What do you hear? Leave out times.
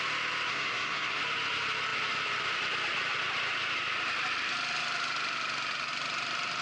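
M4 racing kart engine running at speed, its pitch rising and falling as the kart accelerates and slows through the lap, over a steady hiss.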